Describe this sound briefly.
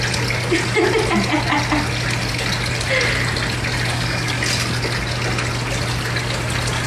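Steady room background: a constant low hum under an even, water-like hiss.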